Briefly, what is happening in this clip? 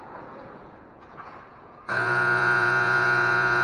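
Hockey arena's period-end horn sounding as the game clock runs out.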